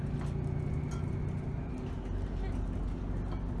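A city bus running along the street, heard from inside the passenger cabin: a steady engine and road rumble, with a low hum through the first half that gives way to a deeper rumble.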